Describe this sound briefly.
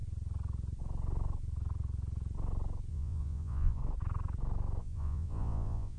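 Siamese cat purring steadily and close up.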